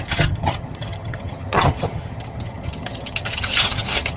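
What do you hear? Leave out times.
Trading card pack wrappers crinkling and tearing as packs are opened, with sharp clicks and taps of cards and box cardboard being handled.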